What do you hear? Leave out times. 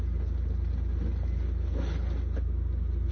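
Steady low background hum throughout, with a few soft clacks of plastic VHS tape cases being handled and set down.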